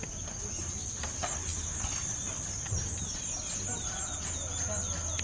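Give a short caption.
Rural outdoor ambience: a steady high-pitched insect buzz, with scattered bird chirps and faint distant voices.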